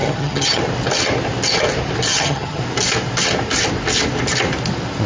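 Socket ratchet on a long extension turning the 13 mm strut-top mount nuts: a short rasp of pawl clicks with each return swing, a little under two a second at first and quicker in the second half.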